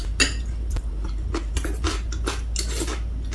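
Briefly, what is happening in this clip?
Close-up eating sounds: chopsticks and a metal spoon clicking and scraping against a glass bowl of rice, mixed with chewing.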